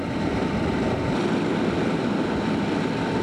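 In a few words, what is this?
aircraft engine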